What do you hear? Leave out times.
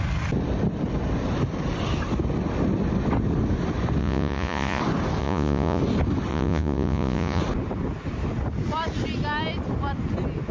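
A motor scooter riding along a road, its engine and heavy wind buffeting on the microphone making a loud steady rumble, with voices now and then. The sound changes abruptly several times as separate clips are joined.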